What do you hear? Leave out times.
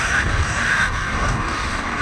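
Electric RC offroad buggy's motor and drivetrain whining, the pitch rising and falling over and over as the throttle is worked through the corners, with short knocks from the chassis over bumps and landings.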